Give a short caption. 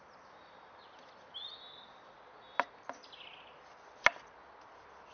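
Chef's knife slicing tomatoes on a wooden chopping board.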